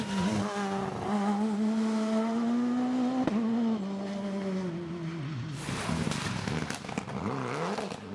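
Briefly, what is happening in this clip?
Rally car engines, several cars in turn, accelerating hard, revving up and down through gear changes.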